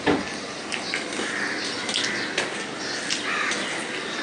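A person eating rice and curry by hand: mouth and chewing sounds, with fingers mixing rice on a steel plate. Scattered soft clicks come at irregular intervals.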